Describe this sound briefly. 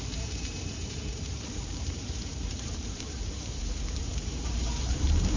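Slices of pork belly sizzling on a hot griddle.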